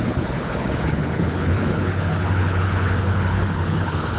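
Car engine running at low speed: a steady low rumble that sets in about a second in and eases off near the end, over open-air background noise.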